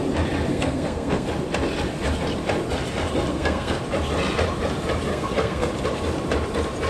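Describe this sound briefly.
Steam locomotive working past at slow speed.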